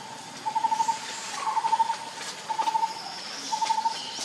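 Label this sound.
animal call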